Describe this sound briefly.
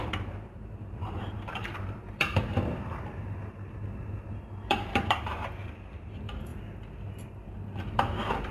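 Spoon scraping and knocking against a steel cooking pot at irregular intervals as chicken pieces are stirred into a thick masala, over a steady low hum.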